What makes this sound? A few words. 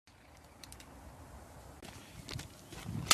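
gunshot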